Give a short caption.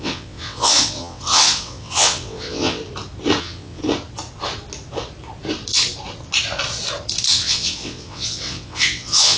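Fried papad being bitten and chewed.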